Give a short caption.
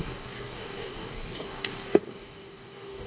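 Underwater sound picked up by a camera in its housing.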